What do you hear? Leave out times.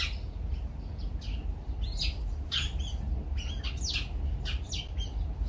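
Small songbirds chirping faintly in many short, high calls through the whole stretch, with a few sharp clicks among them.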